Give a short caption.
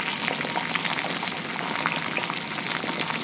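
Food sizzling.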